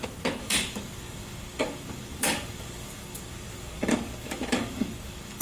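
Sharp plastic clicks and knocks of small network cable identifiers being handled and plugged into RJ45 wall jacks: about eight separate clicks at uneven intervals, the loudest near the end.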